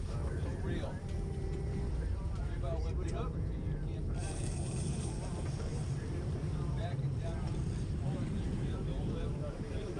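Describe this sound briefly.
Boat under way at sea: a steady low rumble of engine and water, with wind buffeting the microphone.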